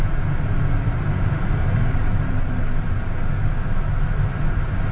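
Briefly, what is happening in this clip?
CAF Urbos 100 (15G) tram running along the track: a steady low rumble with a constant hum.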